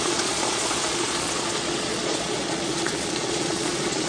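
Battered catfish pieces deep-frying in hot grease in a cast iron pot: a steady sizzling hiss with a few faint crackles.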